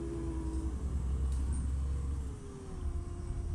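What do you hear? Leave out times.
City bus heard from inside while under way: a low rumble of the engine and drivetrain with a whine that rises and falls several times as the bus speeds up and slows, and scattered knocks and rattles from the body.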